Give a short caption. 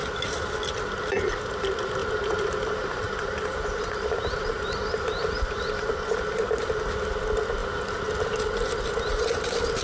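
A steady chorus of frogs croaking.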